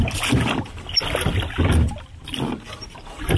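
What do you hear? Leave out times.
Oars working an aluminum rowboat: irregular knocks and low thumps of the oars and hull.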